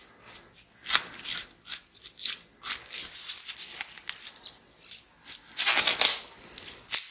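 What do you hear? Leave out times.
A stiff hand brush scrubbing rust off steel pruning shears.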